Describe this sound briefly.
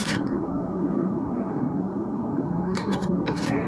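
Sheets of handmade paper with ink drawings being handled and swapped: a few faint, short rustles and taps.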